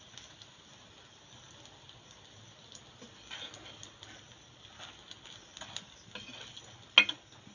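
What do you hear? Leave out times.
Gram-flour-battered Malabar spinach leaf fritters sizzling faintly in oil on a flat iron pan, with light scrapes and clicks of a metal spatula lifting them off.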